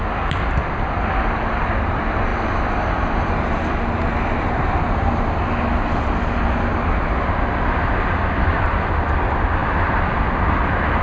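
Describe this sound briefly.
Steady outdoor traffic noise from a nearby road.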